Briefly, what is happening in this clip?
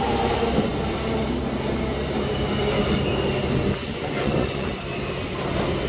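Electric suburban train passing close by.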